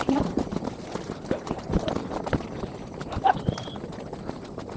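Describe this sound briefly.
Footsteps on a dirt forest trail: an uneven run of steps and scuffs from hikers walking up the path.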